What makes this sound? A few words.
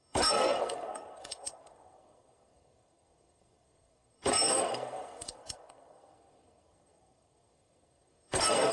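revolver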